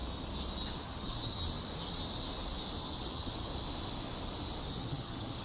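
Insects shrilling in a steady high-pitched chorus from the trees, with a low rumble underneath.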